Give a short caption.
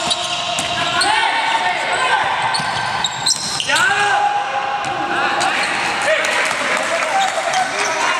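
Live basketball court sound: the ball bouncing on a hardwood floor as it is dribbled, sneakers squeaking in many short chirps as players cut and stop, and players calling out.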